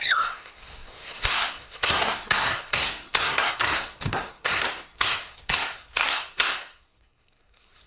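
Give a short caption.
Bubble wrap crinkling and popping under a small child's hands and feet, in quick runs of sharp pops broken by two short quieter spells.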